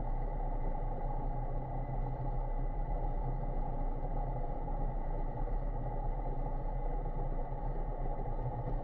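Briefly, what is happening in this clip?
Foxbat A22LS light aircraft's engine and propeller running at low, taxiing power, heard from inside the cockpit.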